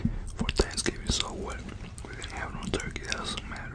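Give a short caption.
Close-miked chewing and biting of grilled meat and rice, full of short wet mouth clicks and smacks throughout.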